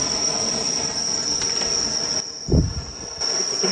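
Insects trilling steadily in one high, unbroken tone, with a brief low thump about two-thirds of the way through.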